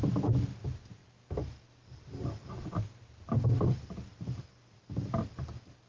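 LEGO model of a Brunswick GS-X pinsetter running through its cycle: plastic parts and gears clatter and knock in four bursts, over a steady low hum.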